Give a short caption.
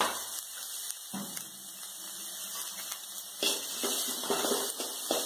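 Chopped onions and green chillies sizzling in hot oil in a metal kadai, with a steady hiss and the sharp clicks and scrapes of a steel spoon against the pan as they are stirred.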